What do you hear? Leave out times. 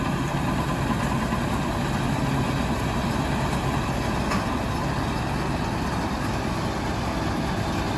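Dronningborg D2600 combine harvester with a V8 engine running steadily under load while harvesting.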